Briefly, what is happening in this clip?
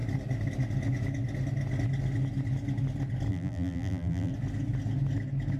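1951 Chevrolet pickup truck's engine idling steadily, a low, even exhaust note.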